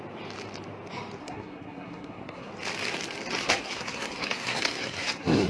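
Clear plastic garment packaging crinkling and crackling as a packed shirt is lifted, turned over and laid back down, starting about two and a half seconds in, with a soft thud near the end.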